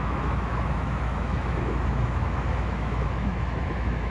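Steady low rumble of open-air lakeshore ambience, an even noise with no distinct events.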